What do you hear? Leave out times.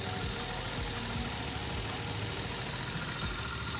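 Honda Pop 100's small single-cylinder four-stroke engine idling steadily.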